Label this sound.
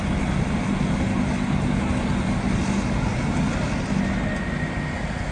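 truck engine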